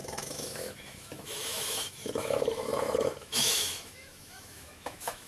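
Bulldog grumbling and growling in raspy spells, loudest around two and a half seconds in, with a short loud breathy huff just after: an annoyed, grumpy dog with Christmas socks on his paws.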